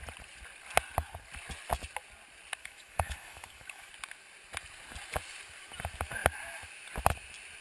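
Whitewater rapids rushing over rocks in a steady hiss, with irregular dull thumps and knocks close to the camera throughout, the loudest a little past two-thirds through and near the end.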